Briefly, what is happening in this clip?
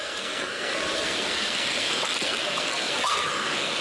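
Water splashing and sloshing close against a phone's microphone held at the water's surface, with voices in the background.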